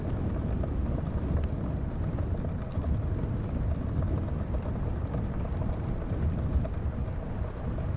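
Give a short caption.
Wind buffeting the microphone.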